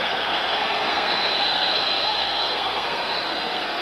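Hockey arena crowd keeping up a steady din during a fight on the ice, with a few faint whistles above it, heard through an old TV broadcast.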